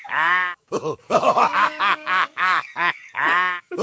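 Giggling laughter in quick, high, pitched bursts several times a second, with pauses between runs.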